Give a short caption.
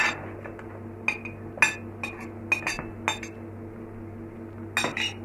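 A metal spoon clinking and scraping against a plate and the rims of glass jars: a dozen or so sharp clinks at uneven intervals, over a faint steady hum.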